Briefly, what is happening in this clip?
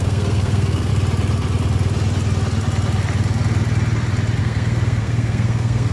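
BMW R 1200 GS Adventure's flat-twin boxer engine idling steadily.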